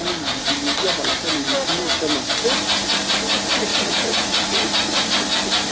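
Electric animal-feed mixing machine running, its paddles churning meal with a rhythmic swishing hiss about six times a second. A steady motor hum comes in a little before halfway, and voices talk faintly underneath in the first half.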